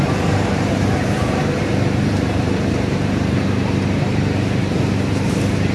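A steady low mechanical hum, like an engine running at idle, holding an even level throughout.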